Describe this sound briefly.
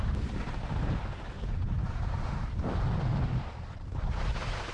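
Wind buffeting the action camera's microphone during a ski run, mixed with the hiss of skis sliding over snow.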